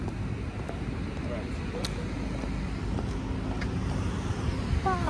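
Low, steady outdoor background rumble with a few faint clicks, and a voice calling out near the end.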